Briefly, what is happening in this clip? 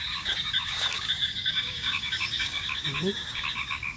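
A dense, steady chorus of frogs calling with rapid pulsing trills from the flooded field.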